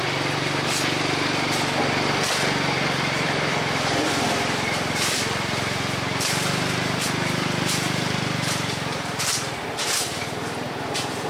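A motor running with a steady low hum that fades out about nine and a half seconds in, with scattered sharp clicks and knocks over it.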